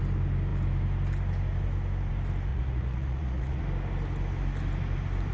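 Semi truck's diesel engine idling, a steady low rumble.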